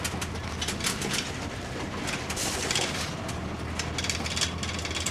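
Inside a 2002 Blue Bird CS transit bus: its Cummins ISC diesel engine runs with a steady low drone, while the cabin's panels and fittings keep up a quick, uneven rattling.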